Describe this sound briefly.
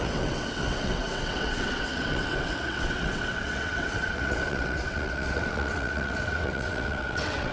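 Odakyu 4000-series electric train's Mitsubishi IGBT-VVVF inverter and six-pole induction motors whining as it pulls away, with wheel and rail noise.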